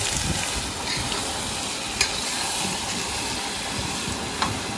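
Chicken pieces sizzling as they fry in oil in a metal kadhai, stirred with a metal spoon; a steady hiss with a few sharp clicks, about two and four and a half seconds in and again at the end.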